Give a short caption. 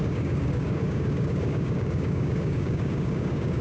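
A Boeing B-17G Flying Fortress's four Wright R-1820 Cyclone radial engines running steadily on the ground, a loud, even, low drone.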